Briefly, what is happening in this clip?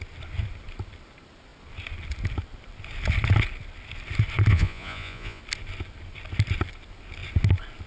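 Snowboard carving through deep powder snow.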